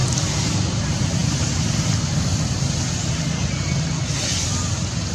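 Steady low rumble and hiss of outdoor background noise, with no distinct events.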